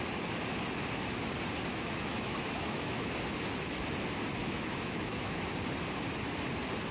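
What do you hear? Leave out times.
A muddy mountain river in full flood.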